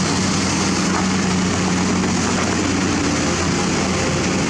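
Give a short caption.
A hydraulic excavator's diesel engine running steadily under digging load.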